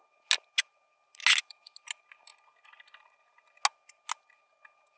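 Scattered sharp clicks and taps of small tools and parts being handled on a stereo receiver's metal chassis during desoldering, with a longer scraping rustle about one and a half seconds in. A faint steady high tone runs underneath.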